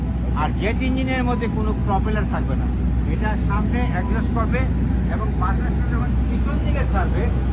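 A man talking throughout, over a steady low hum.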